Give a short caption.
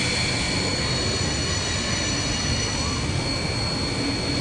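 Queensland Rail BB18¼ class steam locomotive 1079 standing in steam: a steady hiss with a high, even whine from its Pyle-National steam turbo-generator.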